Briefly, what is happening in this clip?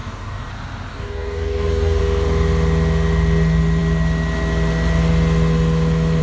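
2001 International 2574 Vac-Con sewer/vacuum truck running, its engine and water-jetting system going steadily.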